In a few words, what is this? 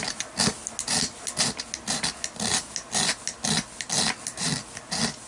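file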